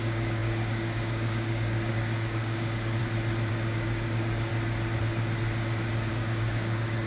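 Steady low hum with an even hiss: the background noise of a small room with a fan or appliance running.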